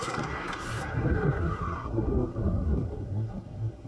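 Thunder rumbling over steady rain. A high gliding tone fades out about halfway through.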